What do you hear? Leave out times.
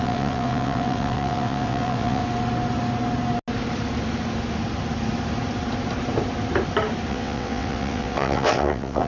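Steady mechanical hum with a constant pitch.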